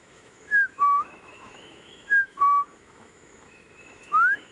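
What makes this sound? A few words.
whistle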